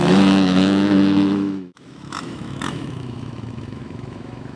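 Motocross bike engine running hard at a high, steady pitch, cut off abruptly about two seconds in. After that there is a much quieter steady background with two short sharp knocks.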